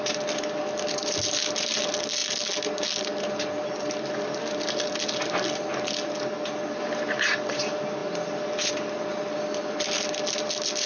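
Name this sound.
plastic bag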